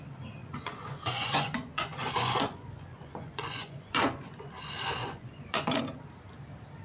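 A kitchen knife blade scraped across a stone countertop in a series of short, rasping strokes, gathering up scraps of soap and slime. A couple of sharp clicks come in the second half as the blade knocks the stone.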